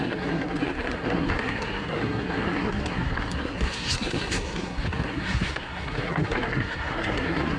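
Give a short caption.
Mountain bike rolling along a rough trail: tyres crunching over stones and gravel with scattered clicks and knocks from the bike rattling, and wind on the microphone.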